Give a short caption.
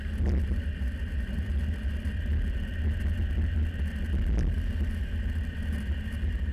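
Wind buffeting the microphone of a camera on a moving bicycle: a loud, steady low rumble, with a few faint knocks from bumps in the ride.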